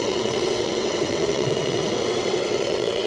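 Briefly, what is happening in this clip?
RC model trucks driving on a course, with a steady truck-engine sound from their sound modules.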